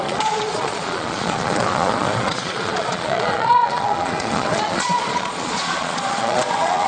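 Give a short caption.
Ice hockey rink with voices from the stands and players calling out, and sharp clacks of sticks and puck.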